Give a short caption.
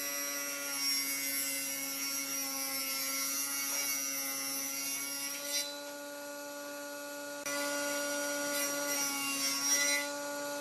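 Table saw ripping boards and a thick wooden block. The blade and motor give a steady hum throughout, and a harsh cutting hiss comes and goes as each piece is fed through, with short gaps between cuts.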